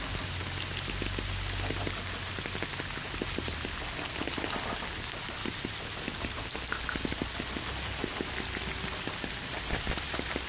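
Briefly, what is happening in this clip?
Steady rain falling.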